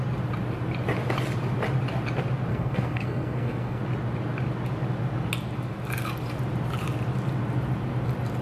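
Close-miked chewing and biting of fried chicken: moist mouth smacks and crunches of breading, in scattered short clicks. A steady low hum runs underneath.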